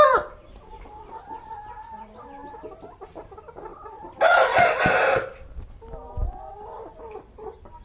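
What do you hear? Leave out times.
Rhode Island Red roosters crowing.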